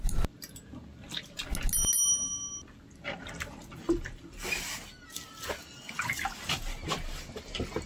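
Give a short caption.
Water splashing and dripping in a plastic basin as raw meat is rinsed and squeezed by hand, in scattered short splashes.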